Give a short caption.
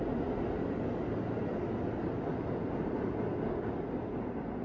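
An R46 subway train running express through the station without stopping, a steady rumble of wheels on rails.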